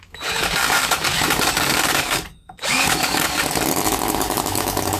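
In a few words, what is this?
model engine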